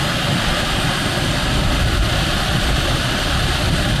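Two gas canister stoves, a Jetboil Zip and a Kombat Cyclone, burning with a steady hiss as they heat water toward the boil, over an uneven low rumble.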